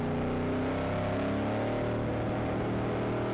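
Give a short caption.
Vintage race car's engine heard from inside the car, pulling hard with its pitch climbing steadily as the car accelerates.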